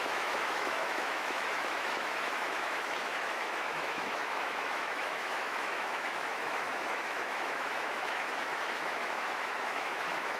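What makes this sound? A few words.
audience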